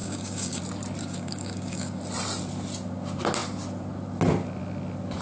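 Kitchen handling sounds: a seasoning shaker shaken over the cooker pot, then two sharp knocks about three and a half and four and a half seconds in, the second the loudest, over a faint steady hum.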